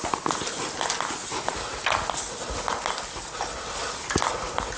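Chalk tapping and scratching on a blackboard as a word is handwritten: a run of short, sharp, irregularly spaced ticks.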